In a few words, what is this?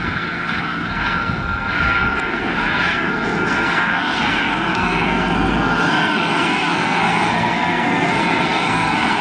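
model helicopter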